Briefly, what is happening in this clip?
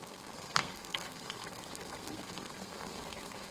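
Spicy stir-fried pork and kimchi stew sizzling on the heat, with the occasional sharp clack of a utensil.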